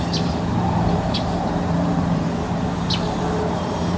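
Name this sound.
light airplane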